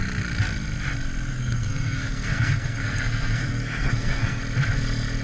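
Snowmobile engine idling steadily, with scattered short scrapes and crunches of gloved hands digging powder snow away from the stuck sled.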